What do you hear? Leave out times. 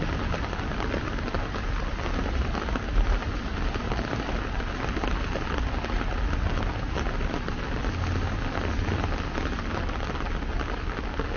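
Steady rain falling, an even hiss.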